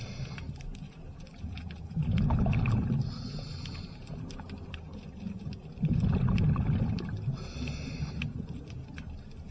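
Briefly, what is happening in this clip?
Scuba diver breathing through a regulator underwater.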